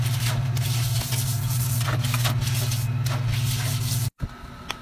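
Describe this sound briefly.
A steady low hum runs throughout, broken by a few brief dropouts.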